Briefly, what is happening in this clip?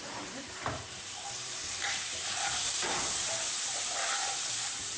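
Small pieces of chicken sizzling in a frying pan with garlic as a spatula stirs them, with scrapes and taps of the spatula on the pan.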